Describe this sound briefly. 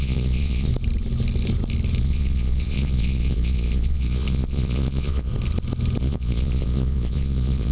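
Inflatable hovercraft's engine and caged propeller running steadily at cruising speed, a constant loud drone.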